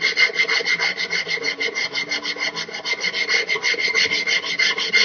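Sandpaper on a thin wooden sanding stick worked rapidly back and forth inside a chiseled handle slot in a cherry tray side, smoothing away chisel unevenness and the auger-bit indentation. Fast, even rasping strokes, several a second, with no break.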